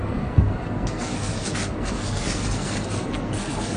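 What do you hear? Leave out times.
Thin cassava-based bioplastic bag rustling and crinkling as it is handled and spread out.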